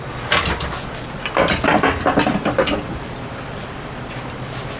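Clatter of waffle making at metal waffle irons: a single click about half a second in, then a quick run of sharp clacks as the irons are opened and crisp waffles are lifted out and stood in a wire rack, over a steady low hum.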